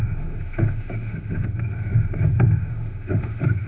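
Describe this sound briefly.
Single scull under way.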